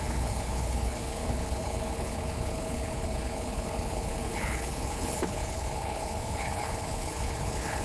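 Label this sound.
machine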